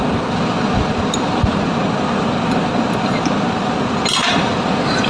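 A steel ring spanner and the metal parts of a starter motor clinking as they are handled: a few faint ticks, then a quick cluster of sharp clinks about four seconds in and one more a second later, over a steady background hiss.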